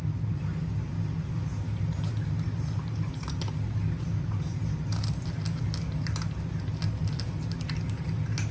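A cat crunching dry kibble: irregular crisp crunches that come thicker from about halfway on. A steady low hum runs underneath.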